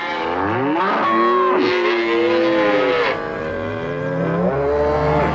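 Several cow moos overlapping, long calls that bend up and down in pitch, the sound given to a tipped moo can. From about four and a half seconds in, a steady low drone sounds under them.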